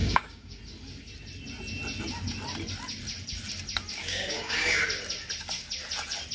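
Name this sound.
hand mixing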